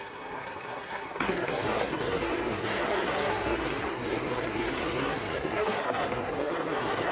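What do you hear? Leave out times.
Wind rushing over the microphone of a moving vehicle, mixed with road and traffic noise.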